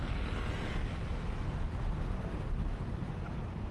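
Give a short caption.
Busy city street traffic.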